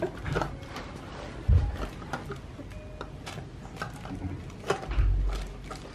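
Plastic stacking-toy rings clicking and clacking as a baby grips and mouths them, with a low thump about one and a half seconds in.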